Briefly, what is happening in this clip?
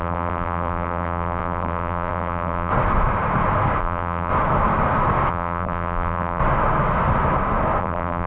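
Car driving at speed on a highway: steady tyre and road noise with wind, unchanging throughout.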